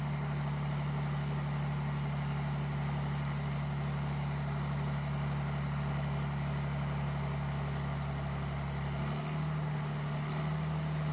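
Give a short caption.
Big turbo diesel engine of a heavy wheeled machine idling steadily.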